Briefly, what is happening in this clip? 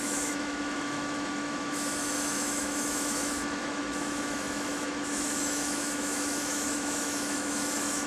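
Paint spraying onto a diecast model car body and wheel, heard as bursts of hiss.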